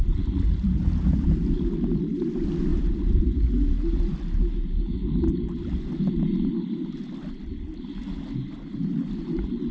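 Muffled, steady underwater rumble of moving water, picked up by a camera sealed in its underwater housing, with a few faint clicks.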